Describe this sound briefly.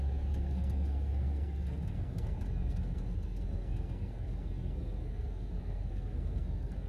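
Truck engine and road noise heard from inside the cab while driving on a snowy road.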